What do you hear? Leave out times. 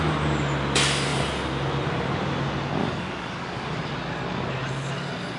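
Street traffic.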